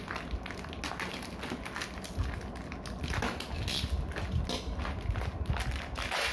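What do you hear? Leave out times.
Plastic and foil packaging of a Beyblade Random Booster being handled and opened by hand: steady crinkling and clicking.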